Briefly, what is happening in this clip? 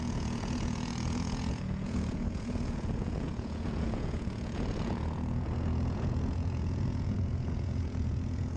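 Briggs & Stratton LO206 single-cylinder four-stroke kart engine running under race load, its pitch changing as it speeds up and slows through the corners.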